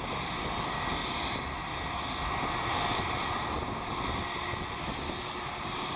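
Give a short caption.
Boeing 757's Rolls-Royce RB211 jet engines running at taxi idle as the airliner rolls in: a steady rush of jet noise with a thin whine on top.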